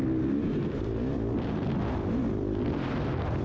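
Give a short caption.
Motocross bike engine revving up and falling back again and again as it is ridden around a track, with repeated bursts of rushing noise.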